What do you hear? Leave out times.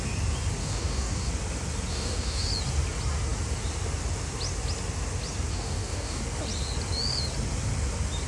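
Outdoor ambience: a steady low rumble.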